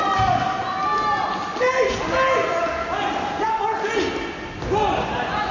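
Several voices shouting and calling over one another during hockey play, with sharp knocks of sticks and puck striking scattered through.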